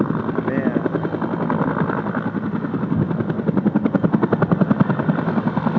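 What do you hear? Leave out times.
A firefighting helicopter with a slung water bucket, its rotor chopping steadily, heard through strong wind on the microphone.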